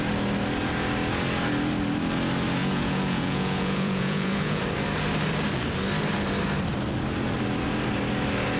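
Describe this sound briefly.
Sportsman modified dirt race car's V8 engine running hard at speed, heard from inside the open cockpit. Its pitch falls off and climbs again several times as the throttle is lifted for the corners and reapplied down the straights.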